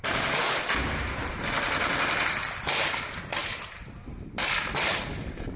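Automatic gunfire from several weapons at once, fired close by in rapid bursts that overlap with hardly a pause.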